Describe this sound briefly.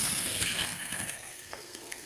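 Plarail Advance 0 Series Shinkansen toy train running on plastic track, its small battery motor and wheels making a high rattling whir.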